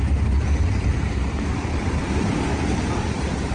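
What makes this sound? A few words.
yacht engine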